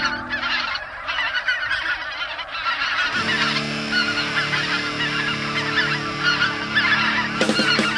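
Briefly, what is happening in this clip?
A large flock of snow geese calling overhead: a dense, continuous din of many overlapping honks.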